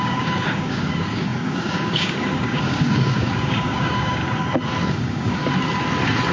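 Steady rushing noise of a mountain bike being ridden along a dirt trail, with a sharp knock about four and a half seconds in and another near the end.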